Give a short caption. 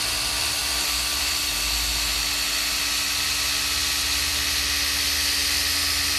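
Rupes Nano mini polisher running steadily in rotary mode at speed 3, its small yellow foam pad spinning with primer polish against piano-black plastic trim: a steady high whine.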